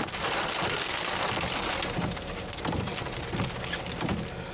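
Rain striking a car's windshield and roof, heard from inside the car: a steady hiss with many scattered sharp ticks of drops hitting the glass.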